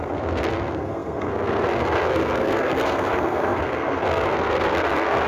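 Steady wind rushing over the microphone of a moving motorbike, with the bike's engine and road noise running underneath.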